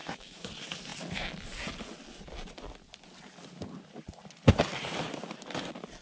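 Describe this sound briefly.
Footsteps crunching on snow and gear being handled on the ice.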